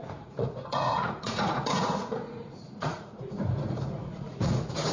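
Kitchen clatter: a string of sharp knocks and clinks of dishes and utensils being handled, loudest about a second in and near the end.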